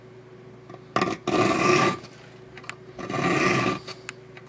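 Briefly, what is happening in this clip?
A fine triangular file rasping across the teeth of a fine-tooth handsaw, sharpening the front of each tooth.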